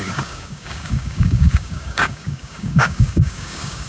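Footsteps on sandstone and gravel: uneven low thuds with a couple of sharp clicks, about two and three seconds in.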